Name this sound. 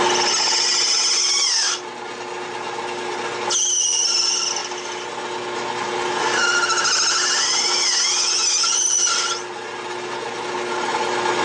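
lathe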